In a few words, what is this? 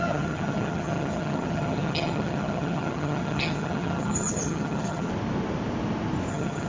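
rooster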